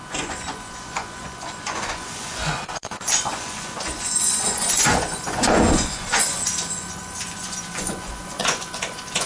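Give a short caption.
A door and its latch being handled.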